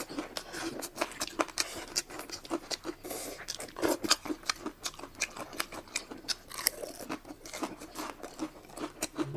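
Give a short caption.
Chewing close to the microphone, as in a mukbang eating show: a steady run of small crunchy, wet mouth clicks, with a few louder crunches.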